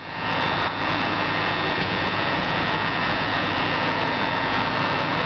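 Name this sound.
fire truck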